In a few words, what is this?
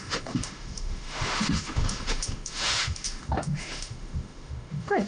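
dog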